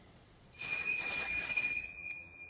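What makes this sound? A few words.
altar bell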